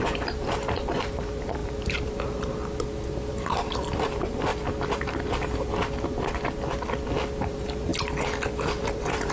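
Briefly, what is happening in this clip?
Close-miked biting and chewing of green seedless grapes bitten straight off the bunch: many sharp, irregular crunches with wet chewing between. A faint steady hum runs underneath.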